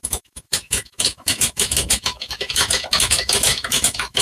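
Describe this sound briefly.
Typing on a computer keyboard: a fast, uneven run of key clicks as a sentence is typed.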